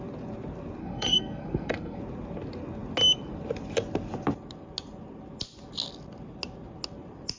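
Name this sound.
spot welder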